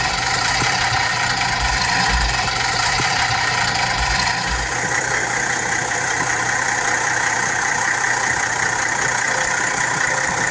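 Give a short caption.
Güldner G 35S tractor's diesel engine running steadily at idle.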